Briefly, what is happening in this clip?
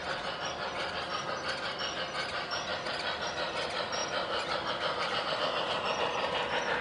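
O-gauge model trains running on the layout: a steady rolling rumble of wheels and motors on the track.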